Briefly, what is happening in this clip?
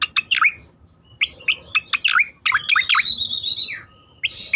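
Striated grassbird singing.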